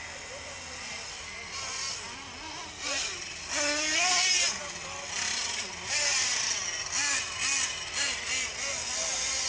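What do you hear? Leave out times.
Radio-controlled off-road cars racing on a dirt track, their motors whining and sweeping up and down in pitch as they accelerate and brake.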